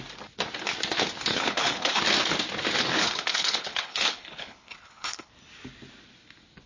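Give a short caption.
Plastic protective wrap crinkling and crackling in bursts as it is peeled off an iMac's screen.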